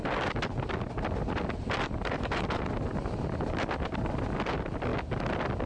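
Passenger train running at speed, heard from inside the carriage, with loud wind buffeting the microphone.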